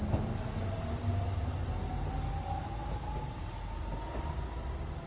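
A single-car Fukui Railway tram pulling away. Its motor whine rises steadily in pitch as it gathers speed over a low rumble of wheels on rail, with a single click about half a second in.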